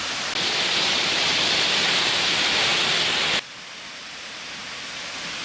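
Tall, narrow mountain waterfall: a steady rush of water falling onto rock and into its plunge pool. It turns suddenly louder about half a second in and drops back abruptly a little past the middle.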